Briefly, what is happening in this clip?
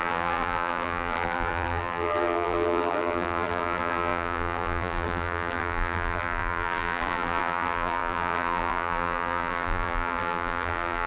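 Amtrak Silver Meteor passenger train passing through a railroad interlocking at about 25 mph. Its diesel locomotive sounds its horn.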